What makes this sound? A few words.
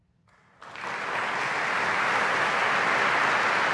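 audience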